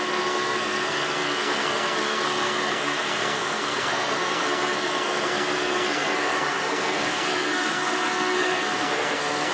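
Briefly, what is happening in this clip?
Hoover Runabout vacuum cleaner's motor running steadily, a continuous rushing whine with a few held tones, running smoothly on its newly fitted fan.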